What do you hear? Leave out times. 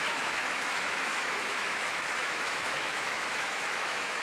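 A concert audience applauding steadily.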